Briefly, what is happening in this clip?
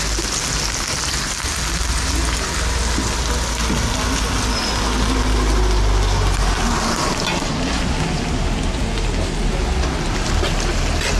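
Beef strips, green beans and onion sizzling in a large shallow pan, with a metal spoon stirring through them and a few sharp clicks of the spoon against the pan.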